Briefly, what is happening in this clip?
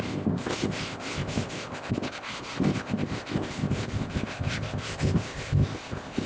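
A sponge scrubbing an old machete's wet steel blade in rapid back-and-forth rubbing strokes.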